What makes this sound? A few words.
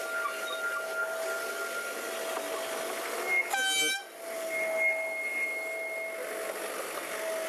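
train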